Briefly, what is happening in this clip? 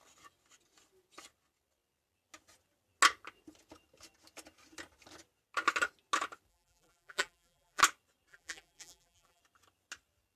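Plastic cordless-drill battery pack case being handled while cylindrical lithium-ion cells are fitted into it: irregular clicks, knocks and short rattles of hard plastic and metal-cased cells.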